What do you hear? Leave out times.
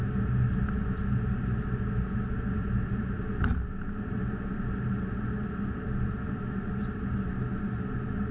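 Steady cockpit noise of an Embraer E190 airliner descending on approach: a rush of air with a constant hum.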